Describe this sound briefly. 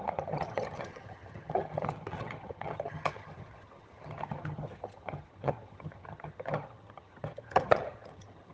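A wired USB wall outlet being pushed and worked into a wall electrical box by hand, its stiff wires folding in behind it: irregular scraping and rubbing with scattered sharp clicks and knocks.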